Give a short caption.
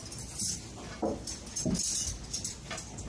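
Plates and dishes being set down on a cloth-covered dining table: scattered short clinks and knocks.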